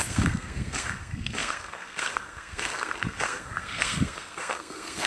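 Footsteps crunching on a gravel driveway at a walking pace.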